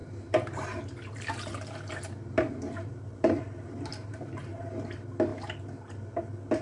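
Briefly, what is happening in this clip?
Metal ladle stirring a thin mango milk pudding mixture in a non-stick pan.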